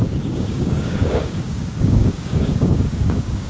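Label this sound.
golf training stick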